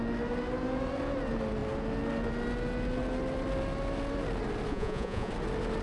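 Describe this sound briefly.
Sports car engine being driven hard on a race track.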